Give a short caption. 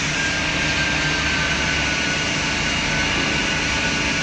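XY-OQ-7000K double-deck automatic serviette tissue folding machine running: a steady mechanical whirr with a high whine that wavers slightly and a low hum, and two faint knocks.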